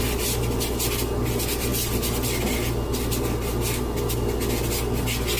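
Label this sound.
charcoal drawing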